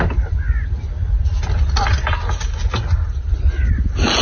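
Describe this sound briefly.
Sharp clicks and knocks of a rotary laser level being handled and seated on its tripod pole.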